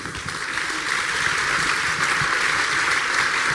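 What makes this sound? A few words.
applause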